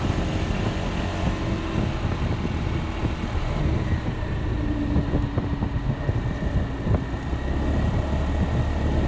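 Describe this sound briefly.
Piaggio Beverly 300 scooter's single-cylinder four-stroke engine running under way, mixed with heavy wind and road noise.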